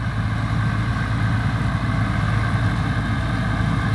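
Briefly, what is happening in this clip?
Farm tractor engines running steadily while pulling hay machinery.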